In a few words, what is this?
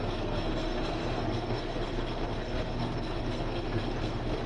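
lathe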